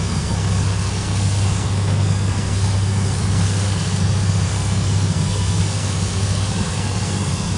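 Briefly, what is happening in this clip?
Air-fed automotive spray gun hissing steadily as it lays metallic paint onto a car body.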